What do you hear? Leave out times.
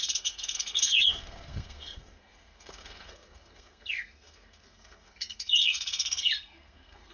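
Caged budgerigars chirping.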